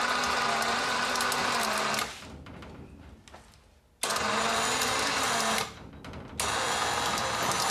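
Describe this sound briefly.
Electric winch pulling a heavy CNC mill on rollers by its chain. A few metallic clinks and knocks come first.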